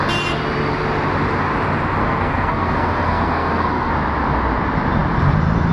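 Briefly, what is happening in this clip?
Continuous noise of a stream of cars driving past.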